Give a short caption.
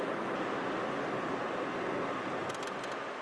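Steady rushing road and wind noise of a car driving, heard from inside the car.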